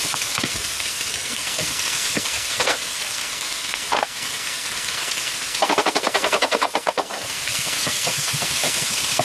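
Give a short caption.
Shrimp and chopped onion sizzling in a non-stick frying pan, a steady hiss with many sharp pops and crackles, and a wooden spoon stirring and scraping the pan.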